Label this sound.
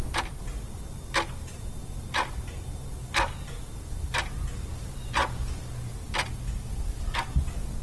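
clock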